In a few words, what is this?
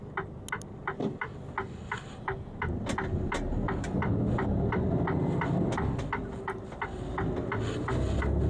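turn signal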